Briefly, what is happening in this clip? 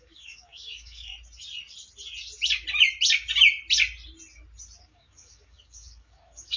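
Small birds chirping: scattered high chirps, with two louder spells of rapid chirping.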